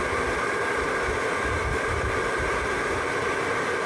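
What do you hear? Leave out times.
Electric hot-air gun blowing steadily, drying a wet paint test strip so its dry colour can be judged.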